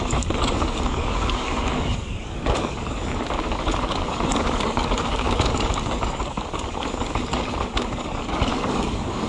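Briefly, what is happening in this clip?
Mountain bike ridden fast down a dirt trail, heard from a camera on the bike or rider: steady wind rush on the microphone and tyres rolling over dirt and loose stones, with frequent knocks and rattles from bumps.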